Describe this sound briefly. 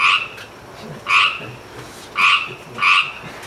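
Pacific tree frog (Pseudacris regilla) giving its ribbit calls.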